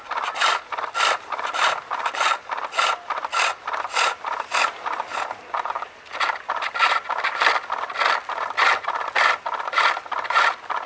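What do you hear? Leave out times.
Skew chisel cutting maple on a foot-powered pole lathe: a rhythmic shaving, rasping sound in quick repeated strokes as the treadle drives the work back and forth.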